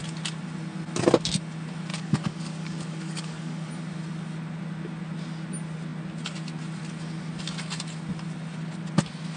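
Small RC car parts and hardware being handled on a workbench: a few light clicks and clinks about a second in and again a second later, and one sharp click near the end, over a steady low hum.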